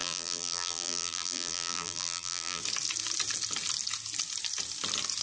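Fennel seeds and cardamom pods sizzling in hot ghee in a steel pot, a steady hiss full of tiny crackles, while a silicone spatula stirs them.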